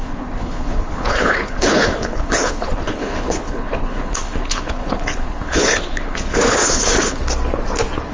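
Biting into and chewing sticky glazed braised lamb chops, heard as dense irregular wet smacks and clicks with louder bursts as the meat is bitten and torn.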